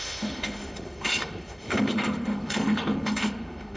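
Rapid metallic clicking and grinding over a low hum, densest and loudest in the second half: the conical twin-screw extruder's screw being turned and pushed into the gearbox coupling sleeve.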